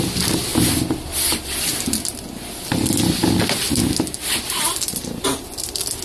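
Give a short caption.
Crinkling and rustling of a feather-and-ball wand toy as a cat bats and grabs at it on carpeted stairs, with soft knocks and clicks.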